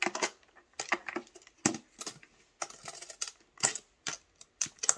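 Aluminium makeup case being closed and its metal latches fastened: a string of irregular sharp clicks and clacks from the latches, hinges and metal frame.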